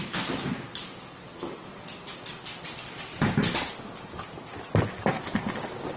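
A wire fox terrier's claws and paws pattering on a hardwood floor as it runs about, in uneven clusters of quick clicks and scuffs, with one sharp knock about two-thirds of the way through.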